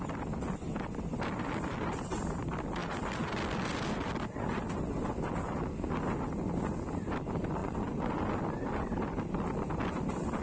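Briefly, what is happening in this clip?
Passenger train running at speed, heard from a coach window: a steady rumble of wheels on the track with frequent irregular clicks and knocks, and heavy wind buffeting the microphone.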